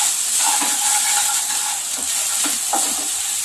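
Wooden spatula stirring and scraping dry flattened rice (poha) with fried onions around a pan, in irregular strokes, over a light frying sizzle.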